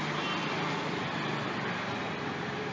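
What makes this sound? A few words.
traffic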